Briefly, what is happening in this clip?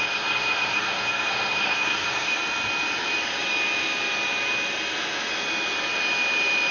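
Handheld hair dryer running.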